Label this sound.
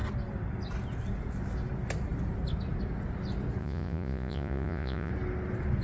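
tent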